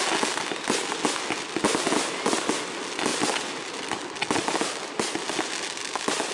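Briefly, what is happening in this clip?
Fireworks in a dense, continuous barrage: rapid launches, bangs and crackling overlapping without pause.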